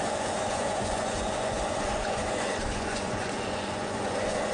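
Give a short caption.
Household steam iron pressed and slid over a crochet lace motif on a padded surface: a steady low hum and soft rubbing, with a few light clicks.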